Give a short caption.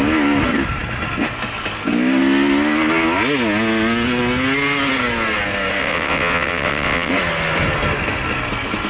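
KTM dirt bike's engine under way, revving up and falling back over and over as the rider works the throttle and gears, in about seven surges.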